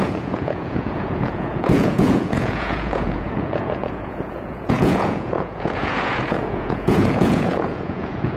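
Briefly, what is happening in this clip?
49-shot firework cake firing its tubes one after another.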